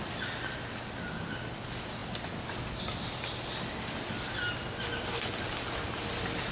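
Tropical rainforest ambience: a steady hiss with short high chirping calls scattered through it and a few sharp clicks.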